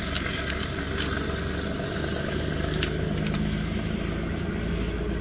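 Steady low rumble of a car idling, heard from inside the cabin, with a few faint clicks from small things being handled.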